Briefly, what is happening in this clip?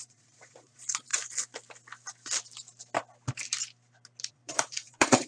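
A cardboard hockey-card box is torn open and its foil card packs are pulled out and ripped open.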